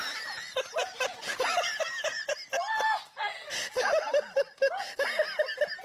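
People laughing hard in rapid, repeated bursts.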